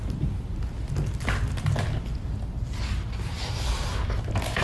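Hands opening a hardcover picture book and turning its pages on a tabletop: several paper swishes and rustles over low handling rumble.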